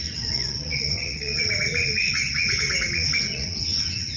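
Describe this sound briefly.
Steady pulsing insect chirring.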